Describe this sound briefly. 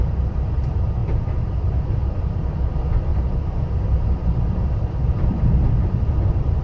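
Running noise inside a JR Shikoku 2700 series diesel limited-express railcar under way.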